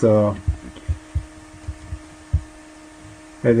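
A man's brief speech at the start and end, and between them a quiet pause with a steady low hum and four or five soft, short, low thumps.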